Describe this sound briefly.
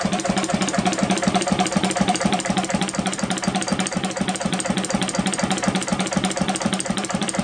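1937 Lister CS 3.5 hp single-cylinder 'Cold Start' diesel stationary engine running steadily at its set speed of about 650 rpm, with a fast, even beat.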